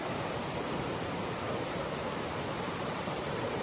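Floodwater rushing down a street as a fast torrent: a loud, steady wash of moving water.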